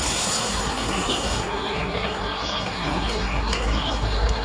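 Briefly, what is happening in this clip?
Riverside ambience: a fast river running steadily over stones, with small birds chirping and singing throughout.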